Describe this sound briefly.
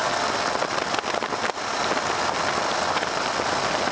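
Steady loud rush of slipstream in an open-cockpit PT-13 Stearman biplane in flight, blended with the drone of its Lycoming R-680 radial engine.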